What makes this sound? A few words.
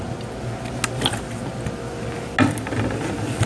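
cloth wiping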